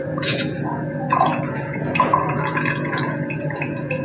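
Sugar syrup dripping and splashing back into the pan as soft chhena balls are lifted out on a spoon and squeezed, with a few short splashes over a steady low hum.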